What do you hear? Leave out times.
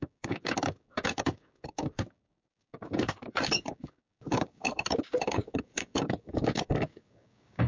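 A steel wrench clinking and ticking against a hydraulic lock-out valve and its fittings as the valve is turned tight into the tractor's rear lift cylinder. The clicks come in irregular clusters of metal-on-metal taps, with two short pauses as the wrench is repositioned.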